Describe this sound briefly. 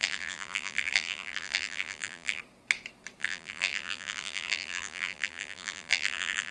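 Continuous typing on a PressPlay Voyager68 gasket-mount mechanical keyboard with Gateron Yellow linear switches: a dense, steady stream of key strokes.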